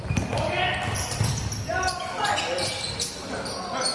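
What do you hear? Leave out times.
Basketball game in progress: the ball bouncing on a wooden court floor among players' footsteps, with players calling out to one another, all echoing in a large sports hall.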